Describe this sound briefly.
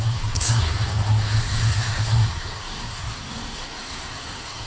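Pencil shading on sketchbook paper.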